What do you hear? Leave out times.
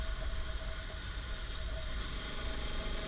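Motorcycle engine running while the bike is ridden, its note shifting as the rider changes speed, over a low wind rumble on the microphone.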